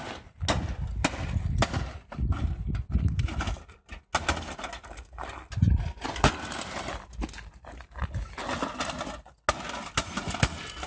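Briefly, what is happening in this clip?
A hammer repeatedly striking an old desktop computer tower and its insides, with many sharp impacts and the breaking of parts. The blows come in stretches separated by several short silences.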